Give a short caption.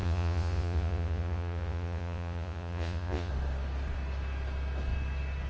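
Red JR Kyushu KiHa 200 series diesel railcar at a station platform, its engine running low.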